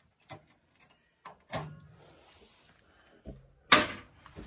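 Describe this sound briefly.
Clicks, knocks and clunks of hands working inside a sheet-metal equipment chassis, pulling wires and connectors out.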